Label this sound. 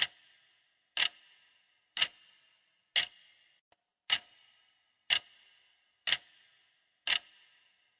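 clock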